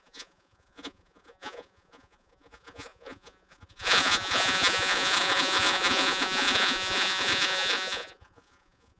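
A few light clicks and knocks, then a cordless impact wrench hammering on the front anti-roll bar drop link nut for about four seconds before it stops abruptly.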